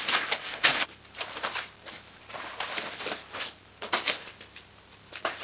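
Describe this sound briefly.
Papers and small household items being handled and sorted by hand: irregular rustling, crinkling and light clicks and knocks, coming in clusters with short pauses between.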